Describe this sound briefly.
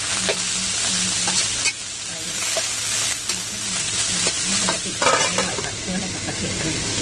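Water mimosa and garlic sizzling in an aluminium wok while a metal spatula stirs and scrapes against the pan, over a steady low hum.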